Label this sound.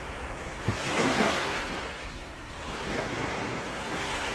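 ocean waves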